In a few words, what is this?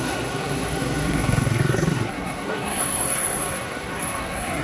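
street traffic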